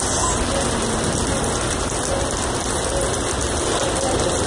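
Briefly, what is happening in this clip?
Steady patter of falling water, like rain on leaves and hard surfaces.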